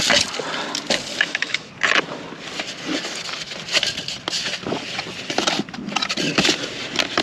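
Corrugated plastic drainage tile being handled and pushed into a snap-in tap tee, giving irregular sharp clicks, crinkling and scraping of the plastic ribs.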